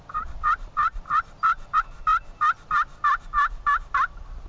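Turkey yelping: a long, even series of about fourteen yelps, roughly three a second, stopping about a second before the end.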